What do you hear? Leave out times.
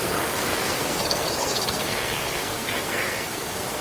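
Field ambience.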